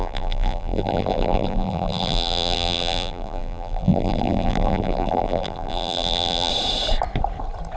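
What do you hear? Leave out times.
Scuba diver breathing through a regulator underwater.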